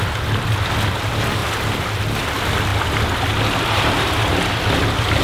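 Stern-drive motor cruiser's Volvo Penta engine running steadily underway as a low drone, with water rushing and churning in the wake.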